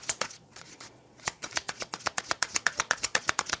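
Tarot cards being shuffled by hand: a rapid run of crisp card clicks, with a short lull about half a second in before the shuffling picks up again.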